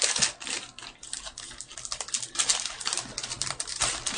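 Trading cards and pack wrapping being handled by hand: a busy, irregular run of light clicks and snaps.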